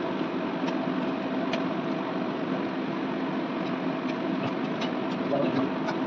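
A steady machine-like kitchen hum, with a few light knocks of a knife on a chopping board as a block of paneer is sliced, a little busier near the end.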